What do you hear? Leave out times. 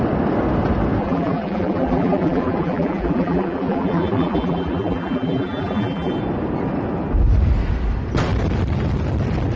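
Steady rushing noise.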